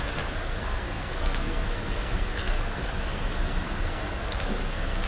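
Computer mouse buttons clicking: single clicks and a couple of quick runs of two or three clicks, a few seconds apart, over a faint low hum.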